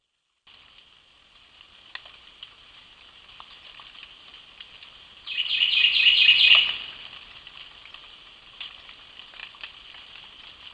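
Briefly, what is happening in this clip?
A steady high buzz of night insects.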